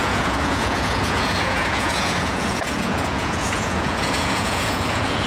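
Freight cars rolling past on the track, their wheels rumbling steadily over the rails, with a single sharp clack about three seconds in.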